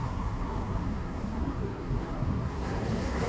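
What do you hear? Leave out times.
Ocean surf washing onto a shore.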